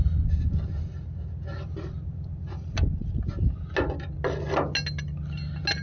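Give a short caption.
A wrench clinking against a starter mounting bolt as the bolt is tightened: irregular sharp metallic clicks over a steady low hum.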